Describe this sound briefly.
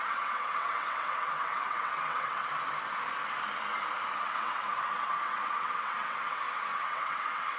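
Sound-fitted N gauge model class 50 and class 47 diesel locomotives running, their Zimo sound decoders playing recorded diesel engine sound through small onboard speakers. The sound is steady and thin, with little bass.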